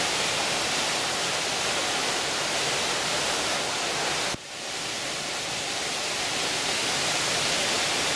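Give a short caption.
Steady rushing and splashing of small woodland waterfalls, water falling onto pools and rock.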